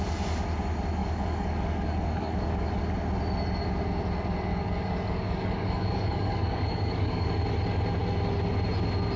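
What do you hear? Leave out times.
Pakistan Railways HGMU-30R diesel-electric locomotive running as it moves slowly past: a steady low engine rumble.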